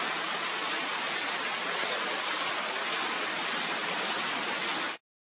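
A steady, even hiss of outdoor noise that cuts off abruptly to silence about four and a half seconds in.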